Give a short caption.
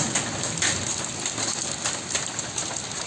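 Hail and heavy rain falling on a concrete rooftop: a steady rain hiss with many sharp, irregular clicks of hailstones striking the surface.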